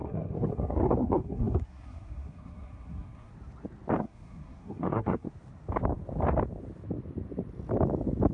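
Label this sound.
wind noise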